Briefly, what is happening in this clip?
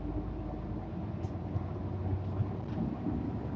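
Isuzu PJ-LV234L1 city bus's diesel engine running as the bus drives, heard from inside the cabin.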